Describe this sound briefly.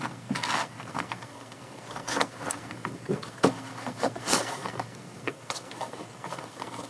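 Shoelaces being pulled through the eyelets of a new Vans sneaker: a series of faint, brisk rustling zips and scrapes.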